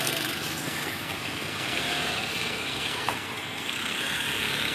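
Small engine of an auto-rickshaw running close by, a steady engine sound amid street traffic.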